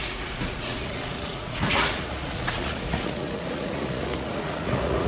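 Electric overhead garage door opener running, hauling a sectional garage door up with a steady motor rumble and rattle, and a louder rattle about two seconds in.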